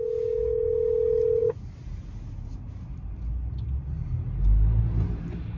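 Telephone ringback tone of an outgoing call: one steady ring of about two seconds that cuts off sharply, meaning the other phone is ringing and not yet answered. After it, the car's low road rumble.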